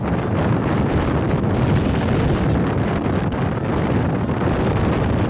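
Wind buffeting a phone's microphone held out of a moving vehicle's window, mixed with steady road and engine noise.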